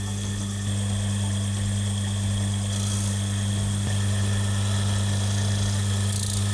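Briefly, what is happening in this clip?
Electric motor of a jeweller's spindle switched on, giving a steady low hum as it spins a gold bangle on a plastic mandrel.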